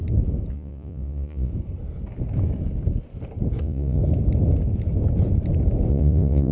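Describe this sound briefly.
Trek Rumblefish Elite full-suspension mountain bike speeding down a dirt singletrack: tyres rolling and the bike rattling over the rough trail, with heavy wind rumble on the microphone.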